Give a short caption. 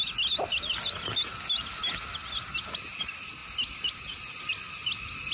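Baby chicks peeping: a rapid run of short, high cheeps.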